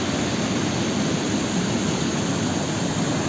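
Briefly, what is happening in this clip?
Waterfall pouring over a rock lip close by: a loud, steady rush of falling water.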